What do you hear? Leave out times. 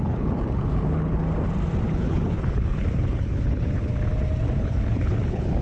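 Go-kart engine running at race pace, its revs rising and falling again and again through the corners, over a steady rumble of wind on the onboard microphone.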